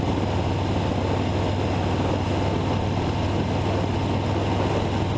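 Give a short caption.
A vehicle driving along a snow-covered road: a steady low drone of engine and road noise.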